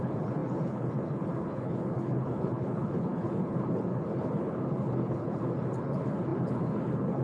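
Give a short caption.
Steady road noise inside a moving car's cabin: tyre roar on tarmac and engine hum at cruising speed, with a few faint clicks.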